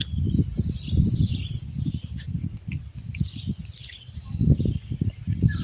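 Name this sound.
wind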